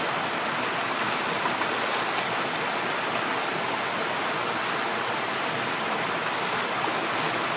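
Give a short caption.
Shallow creek water running over stones, a steady rushing.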